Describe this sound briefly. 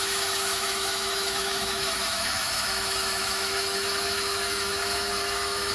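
Small electric spice grinder grinding whole flaxseed into meal.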